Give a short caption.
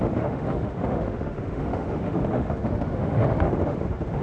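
Strong wind blowing over the microphone in uneven gusts.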